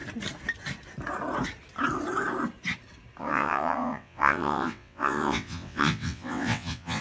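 Small dog growling and barking in a string of short, agitated bursts.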